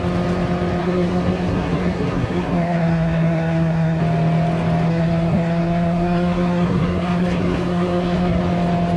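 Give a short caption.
Polaris RZR Trail S 1000 side-by-side's twin-cylinder engine running steadily under way, heard from inside the open cab, with gravel and wind noise.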